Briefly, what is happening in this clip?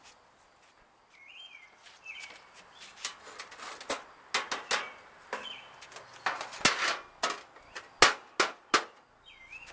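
Small birds chirping on and off, with scattered sharp clicks and metallic knocks.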